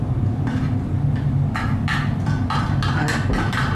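A plastic utensil scraping and tapping inside a metal tuna can as chunk tuna is dug out: a run of short scrapes and clicks, faint at first and quicker and louder from about halfway through.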